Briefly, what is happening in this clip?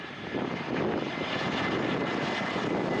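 Airbus A320-214's CFM56 jet engines at approach power as the airliner passes low on final approach.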